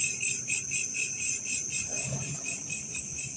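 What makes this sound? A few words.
cricket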